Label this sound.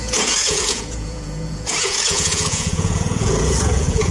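scooter engine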